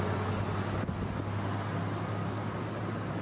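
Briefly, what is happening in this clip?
Diesel cargo trucks running as they creep past, one close by.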